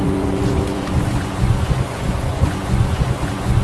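Wind buffeting the microphone, an uneven low rumble, while the last chord of a Martin D-35 acoustic guitar rings out and fades away within the first second.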